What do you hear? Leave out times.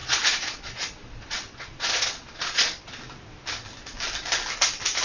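Plastic 5x5 speed cube being turned fast, with quick runs of light clacking as the layers snap round, broken by brief pauses.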